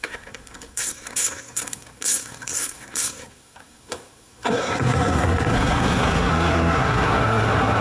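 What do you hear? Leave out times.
A socket ratchet clicks in short spells as the transport handle screws are tightened.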